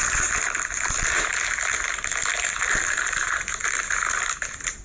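Crinkly plastic snack bag of Cheetos Pretzels being handled and opened, a dense run of crackling and rustling.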